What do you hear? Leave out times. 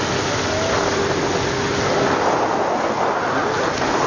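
Steady wind rushing over the camera's microphone while riding a parasail, with a faint low steady hum beneath it.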